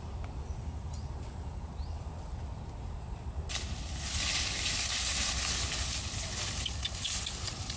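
Leaves rustling and twigs crackling as someone pushes through dry undergrowth, starting suddenly about three and a half seconds in, over a steady low rumble.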